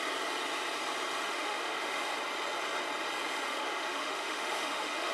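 Gas torch burning with a steady, even hiss.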